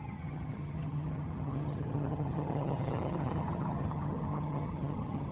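An aircraft passing overhead: a low rumble that swells to its loudest around the middle and then fades.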